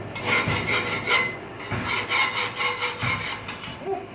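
Hand file rasping across the steel edge of a freshly forged hewing axe head, profiling the edge in quick, uneven strokes that stop about three seconds in.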